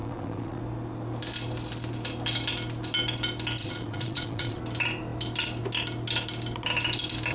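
Cooking oil sizzling and crackling in a preheated pot, starting about one and a half seconds in, with small clinks of a glass bowl against the pot.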